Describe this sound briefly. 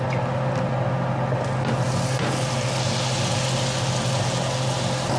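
Butter and avocado oil sizzling and foaming in a hot cast-iron skillet, over a steady low hum.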